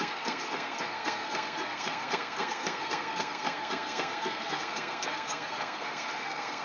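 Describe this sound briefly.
Sieg SC4 metal lathe running, its four-jaw chuck spinning with the steel eccentric sheave held off-centre while the tool turns the boss: a steady motor whine with a regular rapid beat and light ticking.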